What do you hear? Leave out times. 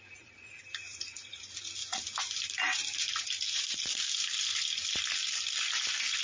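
Whole spices (mustard seeds, fenugreek seeds, cumin, fennel, asafoetida) dropped into hot oil in a small pan for a tadka, sizzling with scattered crackles.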